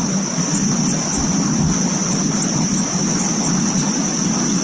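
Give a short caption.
Steady high drone of insects, over a low rumble like distant traffic.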